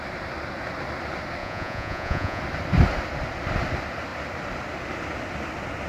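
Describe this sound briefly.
Water rushing steadily over a river weir running high, at about 1.3 metres on the gauge.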